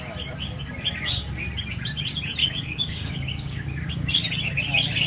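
Caged red-whiskered bulbuls singing at once, a continuous jumble of quick, overlapping chirps and whistled notes. A low steady hum runs underneath.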